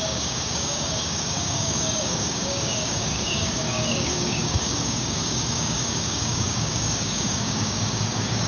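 Steady hiss of background noise with no speech, and one soft click about four and a half seconds in.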